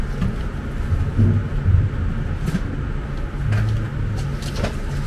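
A low background rumble that swells and fades, with a few faint knocks and a sharp click near the end.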